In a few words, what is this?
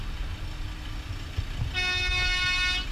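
horn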